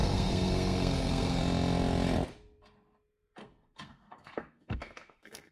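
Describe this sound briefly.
A power tool running steadily in a couple of long trigger pulls.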